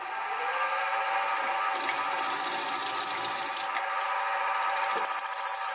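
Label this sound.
milling machine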